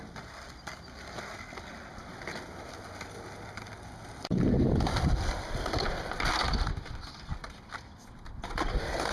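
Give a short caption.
Skateboard on concrete: scattered sharp clacks of the board hitting the ground, with wheels rolling.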